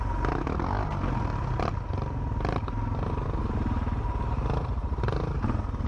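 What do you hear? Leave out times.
On-board sound of a dirt bike being ridden along a rough, rutted forest trail: its engine running continuously as the throttle varies, with the bike clattering and knocking over ruts and stones.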